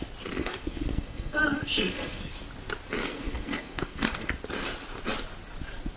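Television soundtrack heard through the TV's speaker: a man biting and chewing food, with small crunching clicks, and a short spoken phrase about one and a half seconds in.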